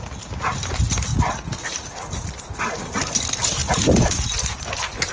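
American bully dogs playing on a concrete patio: claws clicking and scrabbling as they run, with short dog noises among them.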